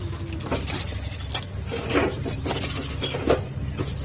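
Kitchen knife sawing through a catfish body into steaks, the blade scraping and knocking on a wooden chopping block in a run of short, irregular clicks and scrapes, over a steady low hum.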